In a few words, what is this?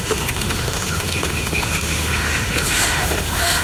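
fowl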